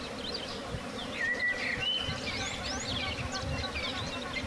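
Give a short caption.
Honeybees buzzing in a steady hum around an open hive as frames are lifted out and shaken.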